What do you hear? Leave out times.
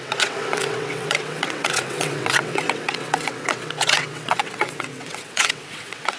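Metal spoon clinking and scraping against a plastic bowl as a thin shrimp-paste and water mixture is stirred: rapid, irregular clicks.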